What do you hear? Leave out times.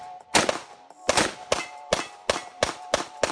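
AK-pattern rifles firing outdoors.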